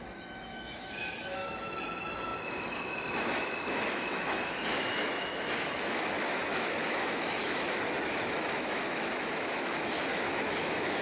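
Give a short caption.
Two R160 subway trains pulling out of a station on adjacent tracks.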